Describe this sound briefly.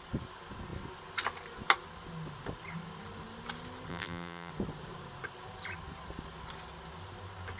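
Compact discs and rubber spacers being handled and slid onto a steel axle rod.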